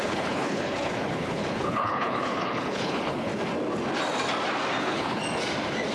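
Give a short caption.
London Underground battery locomotives and their train of flat engineering wagons running through a deep-level tube station platform. The wheels rumble and clatter steadily over the rails, with the sound held in by the tunnel.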